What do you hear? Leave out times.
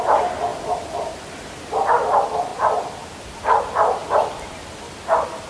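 Vervet monkeys calling.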